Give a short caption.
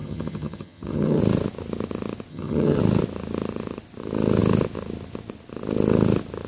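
Grey tabby cat purring right at the microphone.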